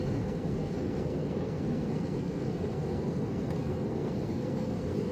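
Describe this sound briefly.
Cabin noise of an Airbus A320-family jet landing: a steady engine drone with a low hum and a higher whine.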